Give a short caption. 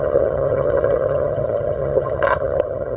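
Underwater sound of a swimming pool heard through a submerged camera: a steady muffled rushing of water.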